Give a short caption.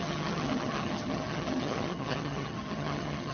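Steam train running along the track, heard from an open coach window: the steady noise of the coaches' wheels on the rails, with a thin, high wheel squeal on the curve.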